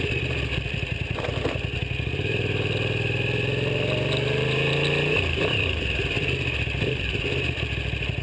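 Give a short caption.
Sport motorcycle engine heard from a camera mounted on the bike.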